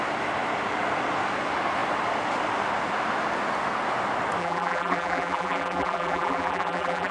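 Jet airliner rolling out on the runway just after landing, its engines making a steady, even noise with no rise or fall in pitch.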